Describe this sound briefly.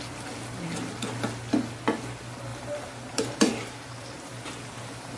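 A spatula stirring long beans and fried tofu in a frying pan, with scattered knocks and scrapes against the pan. A soft steady sizzle runs underneath as the dish simmers in its sauce.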